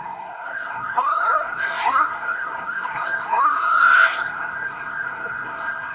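Several faint fire apparatus sirens sounding at once: slow rising wails overlapping with quicker repeated yelp sweeps.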